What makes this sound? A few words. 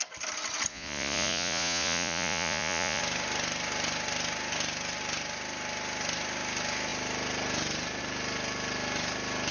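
log splitter engine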